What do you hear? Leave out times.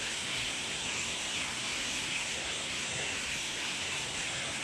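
Steady rush of a waterfall spilling over an old stepped stone dam.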